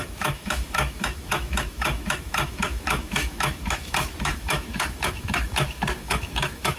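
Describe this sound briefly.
Early Carette hot-air (Stirling) engine running on its spirit lamp.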